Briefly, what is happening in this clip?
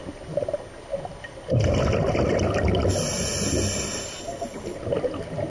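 Scuba diver breathing through a regulator underwater: a steady gurgle of bubbles.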